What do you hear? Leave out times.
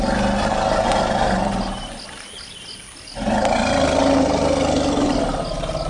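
Elephant calls.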